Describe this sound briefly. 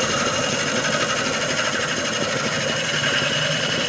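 Wood lathe spinning a large maple bowl while a bowl gouge cuts into the wood: a steady motor whine under the continuous hiss and rasp of the cut.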